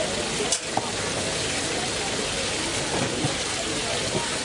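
Steady crackling hiss of oil bubbling in a deep fryer, with faint voices and a sharp click about a second in.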